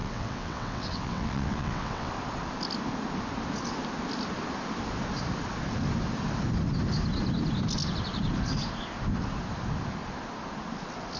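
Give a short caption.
Wind buffeting the microphone in three long low rumbling gusts, with small birds chirping and trilling faintly now and then.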